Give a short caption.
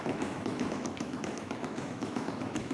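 Push brooms swept and struck on a hard floor as percussion: a steady swishing of bristles under quick, sharp taps of the broom heads and handles.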